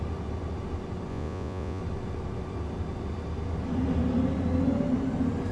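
Cessna Citation jet cabin noise while taxiing: a steady engine and airflow hum that grows louder for about a second and a half partway through, with a few sharp clicks near the end.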